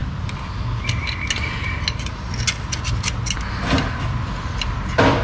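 Light metal clicks and clinks of a steel pick probing inside a Ford F-150's automatic 4x4 locking hub, searching for a retaining pin, with a louder clatter about five seconds in.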